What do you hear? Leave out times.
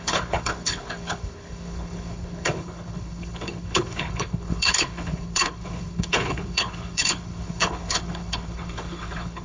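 Ratchet wrench clicking in short, quick runs of clicks, with scattered metal taps, while the nuts holding a brake master cylinder are worked loose.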